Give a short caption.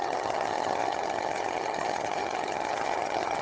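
1946 Fleetwind-60 .60-size spark-ignition model engine running steadily, spinning its propeller at a little over 3,000 rpm.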